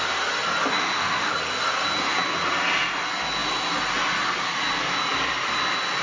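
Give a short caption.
Mondial Cyclo 2-in-1 stick vacuum running without its crevice nozzle, sucking along a floor corner.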